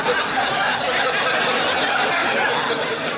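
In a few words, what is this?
audience laughter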